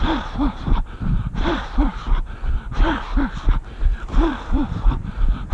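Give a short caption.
A runner's heavy rhythmic breathing.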